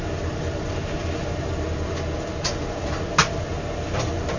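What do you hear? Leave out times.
Steady mechanical drone of a food trailer's kitchen equipment with a low hum. A few sharp clicks and clanks of cookware break through it.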